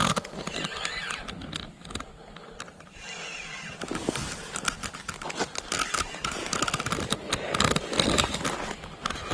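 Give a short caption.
Spinning reel being cranked while a hooked fish is played.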